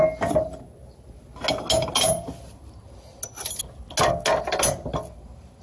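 Ratchet wrench turning a bolt on a gooseneck hitch adapter, clicking in short runs of quick strokes with pauses between.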